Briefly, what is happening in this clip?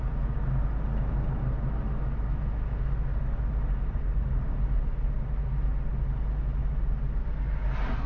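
Car driving at highway speed: a steady low rumble of engine and tyres on the road.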